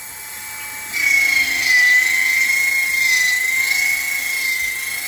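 Hike Crew RV roof vent's lid-lift motor whining steadily as it raises the lid. The whine grows louder about half a second in and stops with a short drop in pitch near the end, as the lid reaches fully open.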